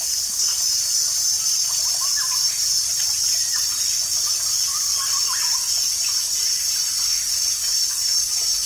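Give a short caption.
Outdoor forest ambience.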